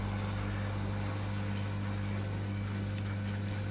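Hot air rework station blowing steadily onto a phone board's eMMC chip, reflowing the chip's solder balls: an even hiss of air over a low steady hum.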